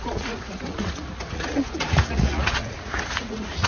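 Indistinct voices talking in the background, with a few sharp knocks scattered through, the loudest about two seconds in.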